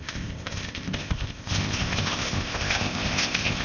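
Small wheels of a folding hand trolley loaded with bags rolling and rattling over a paved sidewalk, a rough clattering rumble that gets louder about two seconds in.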